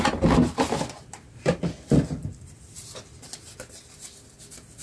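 A clear plastic bag of model-kit sprues crinkling and a thin paper instruction sheet rustling as they are handled, busiest in the first second, then a few separate rustles and taps that grow quieter.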